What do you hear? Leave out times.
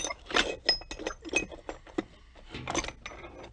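Old metal hand tools, hammers and files, clinking and clattering against each other and the wooden box as they are rummaged through.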